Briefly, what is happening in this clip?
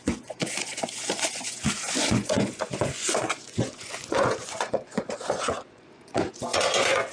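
Sealed Panini Immaculate Soccer boxes being opened and handled. A box cutter slits the shrink wrap, the wrap crinkles and tears, and the boxes knock, slide and clatter, including a metal box tin, in a string of irregular clicks and scrapes.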